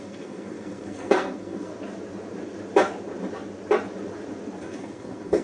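Siemens IQ1430 front-loading washing machine washing a full load in its easy care prewash cycle: a steady rumble of the drum and water, with four sharp knocks spread over the few seconds as the laundry tumbles.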